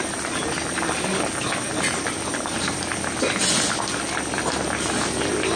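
Patin fish curry simmering in an aluminium wok, bubbling and popping faintly as it finishes cooking, with a brief louder hiss a little past halfway.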